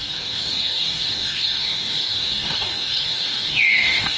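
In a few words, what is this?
bird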